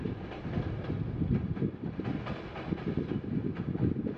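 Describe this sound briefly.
Freight train cars rolling across a steel girder railway bridge: a steady rumble with repeated clicking and clacking of the wheels over the rails.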